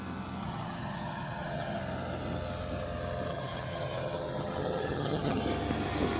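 Paramotor's two-stroke engine and propeller running steadily as it flies low toward and over the listener, growing louder throughout, its pitch sliding slightly lower.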